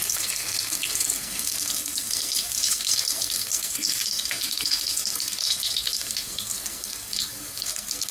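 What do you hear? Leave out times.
Coho salmon steak frying in oil in a nonstick pan, a steady sizzle with fine crackles in the last stage of cooking.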